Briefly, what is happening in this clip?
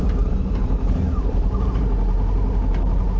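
Big motorcycle's engine running at low speed with a steady low rumble as the bike rides slowly along and up a steel loading ramp.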